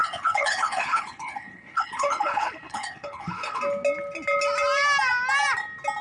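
Goat bells clanking irregularly among a herd of goats, with one goat bleating about five seconds in.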